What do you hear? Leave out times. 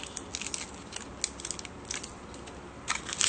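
Plastic lollipop wrapper crinkling as fingers twist and peel it off the candy.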